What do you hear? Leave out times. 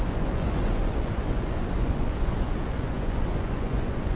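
Steady rain-and-thunder ambience: even, continuous rainfall with a deep rumble underneath and no breaks.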